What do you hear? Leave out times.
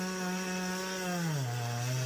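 Echo two-stroke gas chainsaw running at low, uneven speed.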